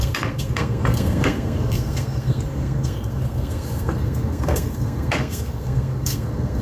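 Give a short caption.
Eating sounds from two people eating rice by hand from glass bowls: frequent short, sharp clicks and smacks of chewing and of fingers and food against the bowls, over a steady low hum.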